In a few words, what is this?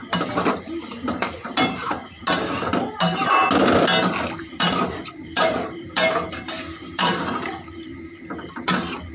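cooking pan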